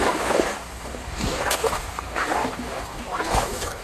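Shallow water lapping and splashing over rock, with scattered small splashes and drips.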